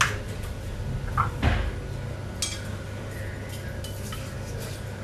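Tableware being handled on a kitchen counter: about four light clinks and knocks of a small bowl and chopsticks in the first three seconds, over a low steady hum.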